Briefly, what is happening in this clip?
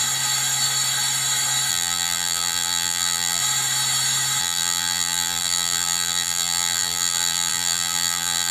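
Nitrogen tank rushing: a steady hissing rush, strongest in the high range, with a low hum beneath it.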